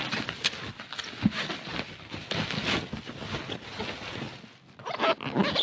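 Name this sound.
plastic packaging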